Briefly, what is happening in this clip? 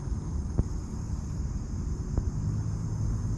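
Low wind rumble on the microphone under a steady high drone of insects, with a few sharp clicks.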